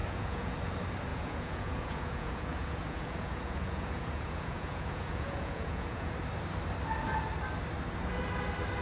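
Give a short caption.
Steady low rumble with a faint constant hum of a subway station.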